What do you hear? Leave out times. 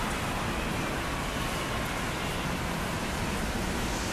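Airliner's jet engines at takeoff thrust during a rainy takeoff roll: a steady rush with a faint whine that slowly falls in pitch.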